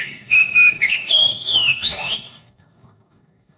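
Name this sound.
magpie-robin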